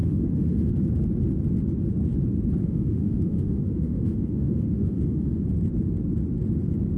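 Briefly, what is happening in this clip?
Boeing 737-800 heard from inside the cabin while it taxis on the runway: a steady low rumble of engines and rolling gear.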